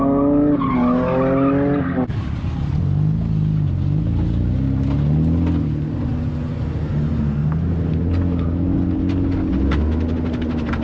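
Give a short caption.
Drift car engines revving up and down, the pitch rising and falling over and over, with steady tyre and track noise.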